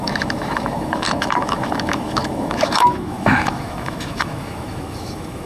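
Scattered clicks and knocks of objects being handled on a boat, the loudest a sharp knock with a short ring about two and a half seconds in, then only the steady background.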